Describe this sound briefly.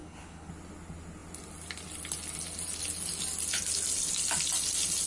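Butter sizzling as it melts in hot sunflower oil in a nonstick kadai.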